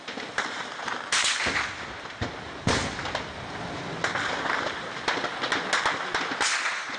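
Distant gunfire: a run of irregular shots, with two much louder reports about one and two and a half seconds in.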